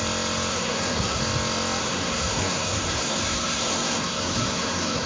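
Paint spray gun hissing as it sprays black paint onto a truck trailer's steel chassis, over a steady motor hum; the hiss eases off about four seconds in as the trigger is let go.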